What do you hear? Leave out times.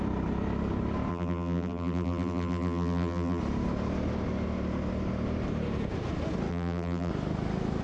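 Go-kart engine heard from on board while racing, its pitch rising and falling as the driver comes on and off the throttle through the corners.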